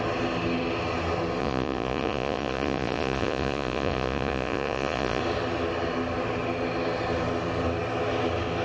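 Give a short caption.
Twin-turboprop military transport aircraft's engines and propellers running at a steady pitch as it taxis along the runway, a loud, even propeller drone.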